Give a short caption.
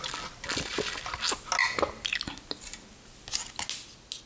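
Close-up chewing gum, with scattered sharp wet clicks and snaps.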